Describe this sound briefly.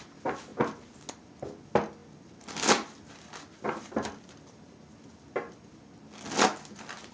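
A deck of tarot cards being shuffled by hand: a string of short card swishes and taps at uneven intervals.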